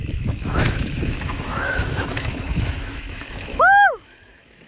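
Mountain bike rolling over a dry dirt trail: tyre crunch, frame and drivetrain rattle and wind rumble. About four seconds in comes a short, loud squeal that rises and falls in pitch, and then the riding noise drops away to faint background.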